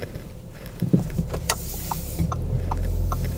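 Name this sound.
turn signal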